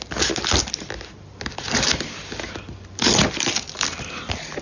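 Folding knife cutting open a cardboard parcel along its taped edge, cardboard and tape tearing and crinkling in irregular bursts, loudest about three seconds in.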